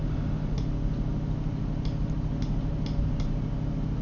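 Sharp clicks of a computer mouse and keyboard, about five spread over a few seconds, over a steady low hum.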